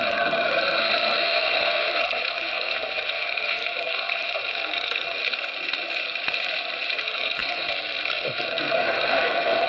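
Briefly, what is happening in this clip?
Underwater ambience picked up by a camera in its housing.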